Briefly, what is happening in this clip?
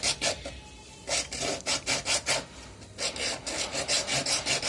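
A hand-held saw blade cutting through the plastic housing of an inline sediment filter, in rapid back-and-forth strokes. The sawing comes in several runs.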